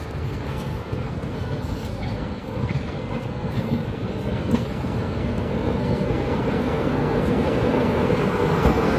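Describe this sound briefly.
A WAP-7 electric locomotive and its passenger coaches passing close by as the train arrives.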